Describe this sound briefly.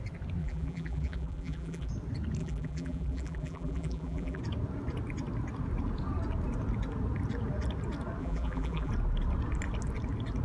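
Domestic cat lapping water from a bowl.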